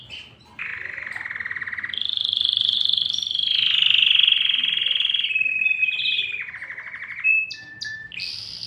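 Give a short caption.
Canary singing.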